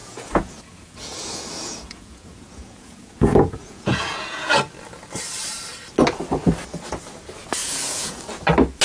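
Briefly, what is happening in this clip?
Metal bench hand plane stroking along the edge of a wooden board in a vise, each pass a rasping swish as it takes off a shaving.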